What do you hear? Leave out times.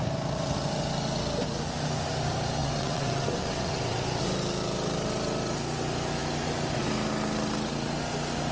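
Engine of a hydraulic log splitter running steadily as the machine splits rounds, its pitch shifting now and then.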